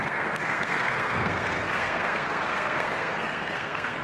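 Applause: steady hand-clapping that tapers off toward the end.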